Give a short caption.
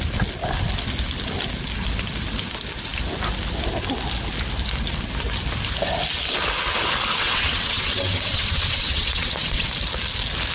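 Pork belly and neck slices sizzling on a cast-iron cauldron-lid grill over a wood fire.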